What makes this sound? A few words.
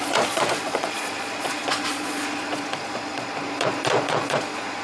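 plastic containers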